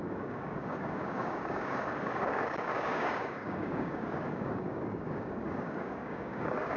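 Wind rushing over the microphone of a helmet-mounted camera, mixed with the hiss of skis running over groomed corduroy snow during a downhill run. The rush swells around two and a half to three and a half seconds in and again near the end.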